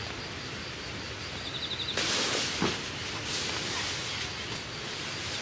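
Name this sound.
outdoor ambience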